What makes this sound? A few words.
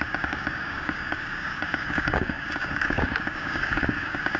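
kick scooter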